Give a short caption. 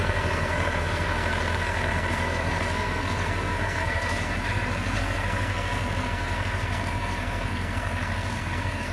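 Diesel engine of a New Holland farm tractor running steadily while it pulls a mobile center-pivot irrigation tower, growing gradually fainter as it moves off.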